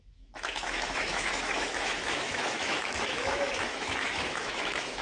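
Audience applauding. The applause breaks out suddenly about half a second in and then holds steady.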